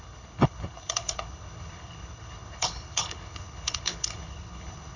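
Tekton click-type torque wrench ratcheting and clicking as the motorcycle's clutch cover bolts are tightened to about 8 foot-pounds. Sharp metallic clicks come in small groups a second or two apart.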